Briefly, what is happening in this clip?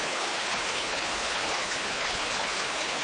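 Swollen, flooding creek water rushing and churning against a concrete bridge pier: a steady rushing noise.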